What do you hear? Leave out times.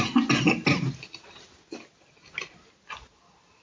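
A person biting and chewing a mouthful of meat pizza.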